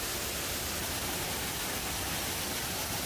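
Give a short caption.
Man-made waterfall: water pouring over a concrete ledge into a canal and splashing onto rocks, a loud, steady rushing with no change.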